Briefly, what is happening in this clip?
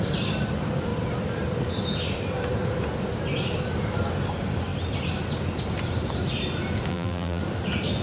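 Birdsong in summer woods.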